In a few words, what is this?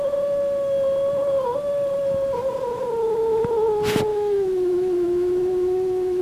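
cat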